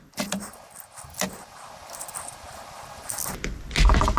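Short sharp clicks of wire strippers cutting and pulling insulation off the ends of a three-core mains cable's conductors. Near the end comes a louder knock with a brief pitched sound.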